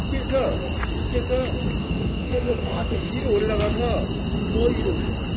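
Crickets and other night insects chirping in a continuous high-pitched drone, with faint distant voices underneath.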